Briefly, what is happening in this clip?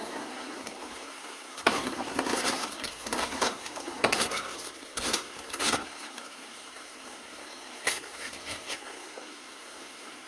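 Shovelfuls of stream gravel tipped onto a steel classifier screen atop a sluice box, stones clattering on the metal again and again, over a steady rush of water from the hose.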